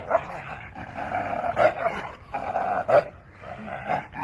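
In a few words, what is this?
dog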